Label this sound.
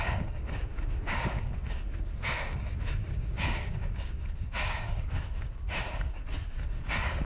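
breathing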